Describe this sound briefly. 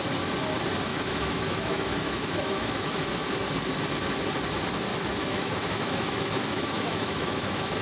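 Large dyno cooling fan running steadily, a loud even rush with a faint steady whine in it.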